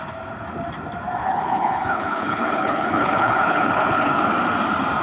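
NGT8D low-floor articulated tram passing close, its rolling noise on the rails swelling to a peak about three to four seconds in. Over it runs the whine of its three-phase traction drive, rising in pitch during the first two seconds and then holding steady.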